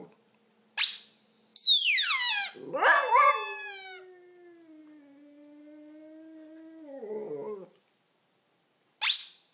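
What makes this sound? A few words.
dog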